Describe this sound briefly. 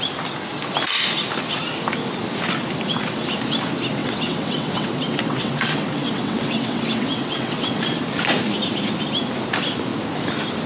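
Sharp, crisp clicks and snaps from honor-guard soldiers' ceremonial drill: rifle handling and heel clicks, about a dozen of them at irregular intervals.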